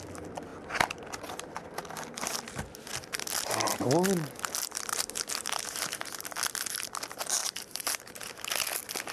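A foil trading-card pack wrapper crinkling and tearing as it is handled and opened by hand, in dense, irregular crackles. About four seconds in, a man gives a brief hum that rises and falls in pitch.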